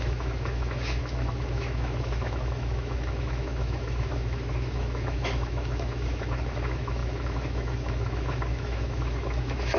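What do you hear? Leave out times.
Large stockpots of beef boiling on a stove: a steady bubbling hiss with a low hum underneath.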